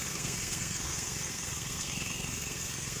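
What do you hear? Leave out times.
Steady low outdoor rumble with a light hiss, and a few faint crunches from chewing raw jicama.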